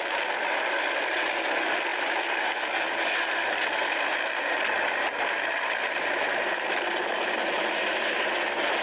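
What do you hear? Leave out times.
Military transport helicopter flying low, its rotor and engine making a steady, unbroken noise.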